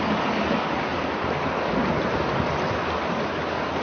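Sea waves washing against a rocky shore, with wind on the microphone: a steady, even hiss.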